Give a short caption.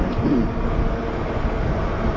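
Electric bike on the move: wind buffeting the microphone and tyres running on asphalt, with a steady electric whine from the hub motor running under it.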